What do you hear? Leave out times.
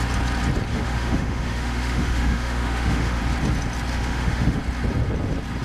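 Kubota compact diesel tractor running steadily under load while it drives a red PTO-driven rotary row tiller-ridger through soil: a steady engine hum with a rushing noise over it.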